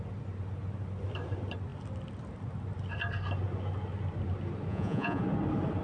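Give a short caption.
Scattered metal clinks and scrapes of a flathead screwdriver levering between the brake pad and the caliper of a front disc brake, pushing the caliper piston back so the new pad will fit.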